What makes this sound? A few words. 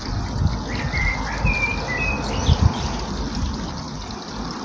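blackbird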